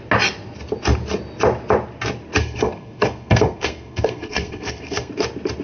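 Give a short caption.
Kitchen knife chopping red onion on a cutting board.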